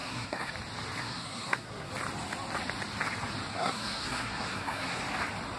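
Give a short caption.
Footsteps crunching and squelching through a lawn covered in wet hailstones, with scattered irregular crackles over a steady rushing noise.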